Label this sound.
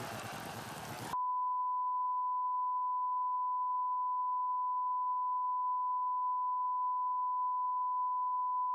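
test tone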